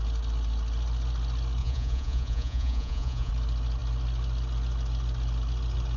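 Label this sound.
truck engine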